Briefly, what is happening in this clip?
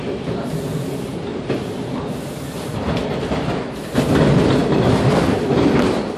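TTC Bombardier T1 subway car running on the rails, heard from inside the car: a steady rumble of wheels on track.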